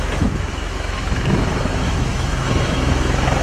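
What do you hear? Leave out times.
Westland Lynx helicopter hovering low and coming in to land: continuous turbine and rotor noise with a steady low hum.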